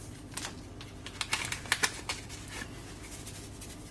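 Crinkling and light clicks from a sachet of dried yeast and thin plastic gloves as the yeast is shaken out into a bowl of flour. The crackles come thickest in the first two seconds or so, then thin out.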